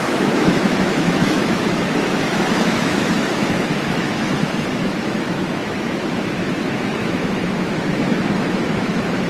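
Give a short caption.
Ocean waves breaking on rocks and washing over a rock shelf.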